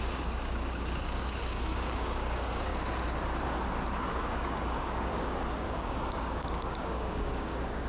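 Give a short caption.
City street traffic: a steady wash of cars, buses and trucks passing on a busy avenue, with a continuous low engine rumble.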